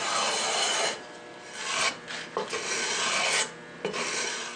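Hand file rasping along the edge of a freshly veneered board in a few long strokes with short pauses, trimming the new veneer flush with the edge.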